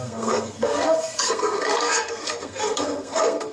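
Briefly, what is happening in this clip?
Metal spatula stirring and scraping in an aluminium pot of spiced masala and water, with irregular clinks against the pot.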